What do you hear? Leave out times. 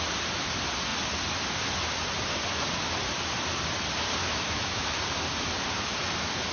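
Waterfall pouring steadily into its pool: an even, unbroken rush of falling water.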